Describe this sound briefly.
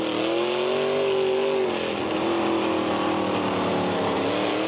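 Mud trucks' engines revving hard as they power through a flooded bog, the pitch swinging up and down over and over.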